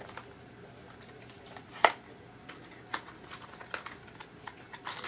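Hands handling and opening cardboard knife packaging: scattered light clicks and taps, one sharp louder click about two seconds in, and a brief rustle near the end.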